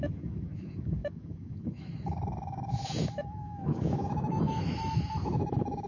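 Wind buffeting the microphone throughout. About one and a half seconds in, a paragliding variometer's tone starts and holds, steady and slightly wavering in pitch.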